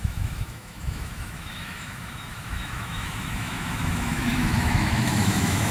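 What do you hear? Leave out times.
Child's small electric dirt bike riding along a gravel and asphalt driveway.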